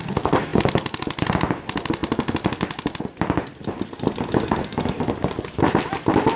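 Paintball markers firing in rapid strings of about a dozen shots a second, several players shooting in overlapping bursts that start and stop.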